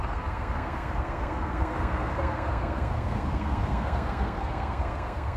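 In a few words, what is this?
wind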